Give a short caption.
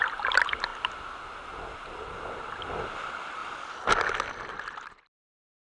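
Shallow surf washing and sloshing right at a water-level microphone.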